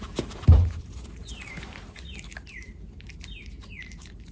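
Pomeranian puppy chewing a lettuce leaf, with light crunching clicks throughout. A thump about half a second in. From about a second and a half on, a run of short high chirps, each falling in pitch.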